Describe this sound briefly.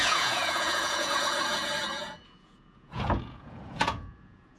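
Ryobi sliding mitre saw starting up suddenly and running loud and steady while its blade cuts through a 1x8 pine board.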